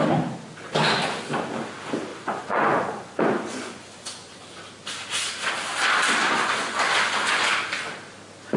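Intermittent knocks and short sliding scrapes from work at a cast-iron hand printing press, with a longer stretch of rustling about two-thirds of the way through.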